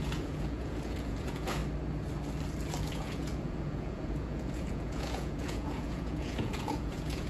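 Snack packets and wrappers crinkling and rustling as a hand rummages in a cardboard box, with a few sharper crackles, over a steady low hum.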